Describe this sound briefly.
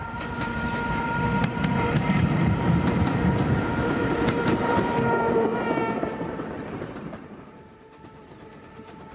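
A brass band holding a single note while riding on a passing steam train, with the train's running noise and wheel clicks.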